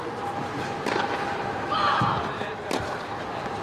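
Tennis ball struck by rackets during a rally, two sharp hits about two seconds apart.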